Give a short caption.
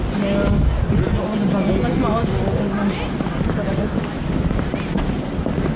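Wind buffeting the microphone over the voices of passers-by talking.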